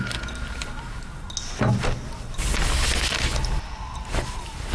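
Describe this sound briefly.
A carved seal set down and pressed onto paper on a wooden table: four dull knocks.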